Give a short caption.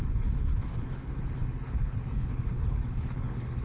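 Kawasaki Versys 650's parallel-twin engine running at low speed.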